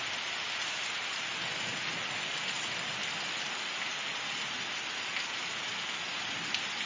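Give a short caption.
Heavy rain falling steadily on the street and trees.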